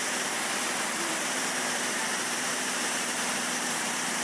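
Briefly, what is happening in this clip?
Steady drone of a small plane's engine heard inside the cabin in flight: a low, even hum under a wide rush of airflow noise.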